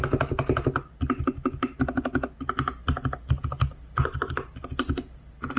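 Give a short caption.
Typing on an Anne Pro 2 60% mechanical keyboard with Durock T1 tactile switches, lubed with Krytox 205g0 and filmed, under SA-profile keycaps: a steady stream of keystrokes.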